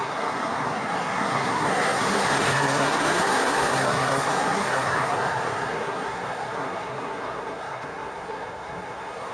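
A bus engine drives past, growing louder to its peak about three seconds in and then slowly fading away, with a low engine tone under the road noise.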